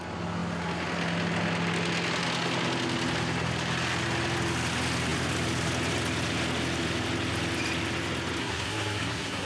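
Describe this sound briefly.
John Deere tractor's diesel engine running steadily while pulling a McHale round baler through a field of cut grass.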